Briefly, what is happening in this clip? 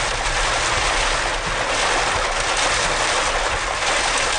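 Steady rushing noise of heavy rain and wind beating on a vehicle's windshield and body, heard from inside the vehicle.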